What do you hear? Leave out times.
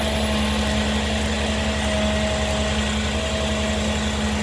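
Ponsse Elephant King forwarder's diesel engine running steadily under crane work, with a fainter hydraulic whine that wavers over the engine note. A few sharp wooden knocks as eucalypt logs are handled by the grapple.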